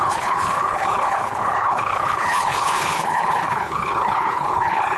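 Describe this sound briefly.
A large flock of sandhill cranes calling without pause: a dense chorus of many overlapping calls.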